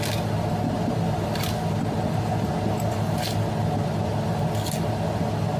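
Cookie sandwiches being set one at a time into a glass jar: four short scraping brushes, one every second and a half or so. A steady low hum runs underneath.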